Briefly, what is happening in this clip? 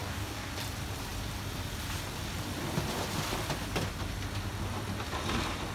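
Komatsu hydraulic crawler excavators working in rock: a steady diesel engine drone, broken a handful of times by short clanks and clatters as the steel bucket digs into and drops broken stone.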